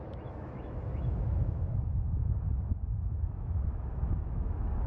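Steady road and wind noise inside a moving car at highway speed, a dense low rumble that comes in about a second in. Before it, a brief outdoor roadside hiss of passing traffic with a few faint chirps.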